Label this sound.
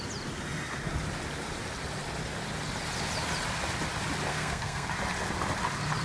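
car engine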